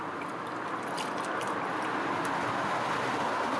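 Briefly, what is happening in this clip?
Brook water trickling and splashing around hands working in the shallows, with a few sharp knocks.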